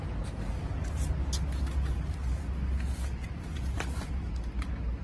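A few light clicks and knocks of a metal planter-stand frame being handled and fitted together, the sharpest about four seconds in, over a steady low rumble on the microphone.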